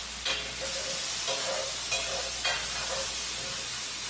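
Sliced mushrooms sautéing in an oiled skillet with a steady sizzle as they brown. A utensil stirred through them clicks and scrapes against the pan four times.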